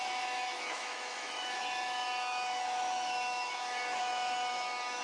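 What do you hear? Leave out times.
Swiffer Vac cordless stick vacuum running, its small motor giving a steady whine made of several held tones over a rushing hiss.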